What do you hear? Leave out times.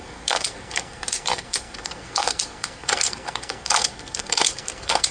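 Plastic Skewb puzzle being turned by hand: irregular runs of quick clicks and clacks as its corners rotate.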